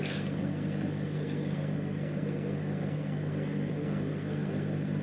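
A steady low hum fills the room, with one brief short rustle about a quarter of a second in.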